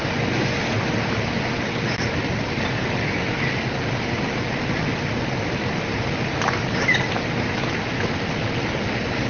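Steady rush of flowing stream water, with a few faint short clicks about two-thirds of the way through.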